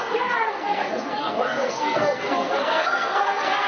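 Several people chattering at once, their voices overlapping continuously so that no single speaker stands out.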